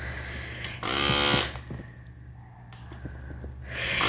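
Small electric motor of a Graco battery-powered nasal aspirator buzzing, once for under a second about a second in and again starting at the very end, as it suctions mucus from a congested child's nose.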